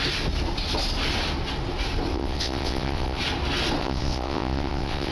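Yoro Line electric train running along the track, heard from inside the car: a steady low rumble of wheels on rail with irregular clattering knocks.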